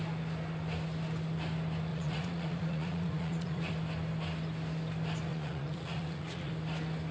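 Distant Orenstein & Koppel 0-8-0 narrow-gauge steam tank locomotive working slowly, its exhaust beats a regular run of chuffs. Under it runs a loud steady low hum.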